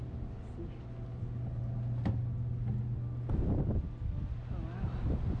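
Wind buffeting the microphone in loud, irregular gusts from about halfway in. Before that there is a steady low hum.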